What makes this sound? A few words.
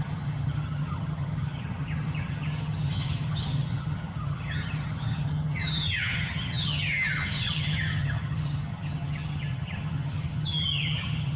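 animal call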